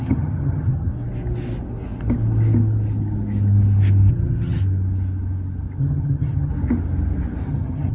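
Black brush-tip marker stroking on paper, a faint run of short scratchy strokes. Under it a low hum swells for a few seconds in the middle, then fades.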